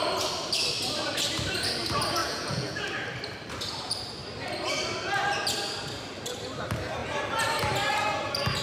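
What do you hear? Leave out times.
Basketball game on a hardwood gym floor: the ball bouncing and thudding amid indistinct shouts from the players, echoing in the large hall.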